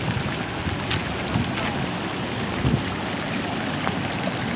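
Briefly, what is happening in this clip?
Steady splashing rush of water from the pond's fountain aerator.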